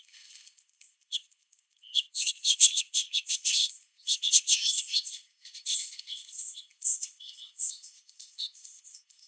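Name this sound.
songbird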